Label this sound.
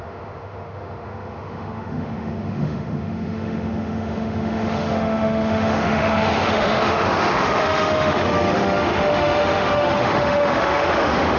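engine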